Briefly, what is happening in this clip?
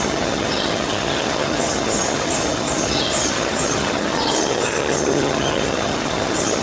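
Short high bird-like chirps, each falling slightly in pitch, coming in quick runs of three to five at a time, over a steady hiss.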